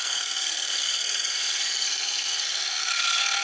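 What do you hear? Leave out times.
Gouge cutting into a spinning burl-and-epoxy-resin bowl blank on a wood lathe: a steady hissing scrape as ribbons of shavings come off.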